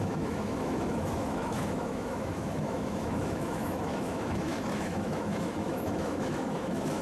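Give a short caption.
ER2T electric train running, heard inside the coach's vestibule: a loud, steady rumble of wheels on rails with a faint steady hum and a few light clicks of rail joints.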